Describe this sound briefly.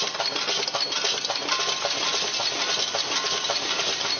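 Automatic screw counting and packing machine running: a steady, dense metallic rattle of screws being fed and dropped, with a hiss over it.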